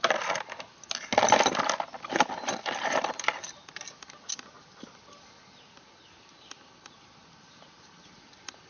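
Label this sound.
metal pipe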